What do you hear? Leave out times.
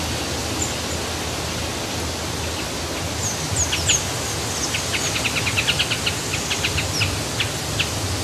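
Wind blowing through trees as a steady hiss, with several small birds calling.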